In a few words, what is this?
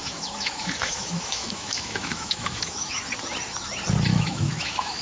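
leopard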